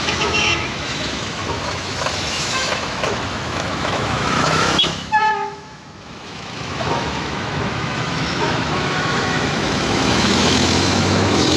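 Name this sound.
street traffic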